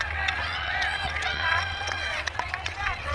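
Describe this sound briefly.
Several voices of players and spectators calling out across an open soccer field, none of it clear as words.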